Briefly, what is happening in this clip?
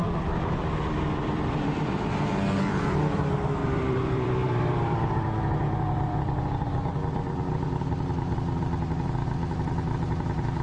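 Arctic Cat M8 snowmobile's two-stroke twin engine running.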